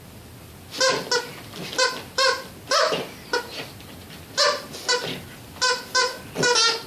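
A squeaky plush dog toy squeaking over and over as a pug puppy bites and chews it. The short, loud squeaks come in irregular bursts, starting about half a second in.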